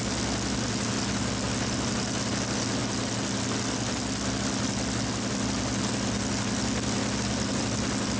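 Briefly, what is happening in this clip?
Avro Lancaster's Packard-built Rolls-Royce Merlin V-12 engine running steadily, its propeller turning.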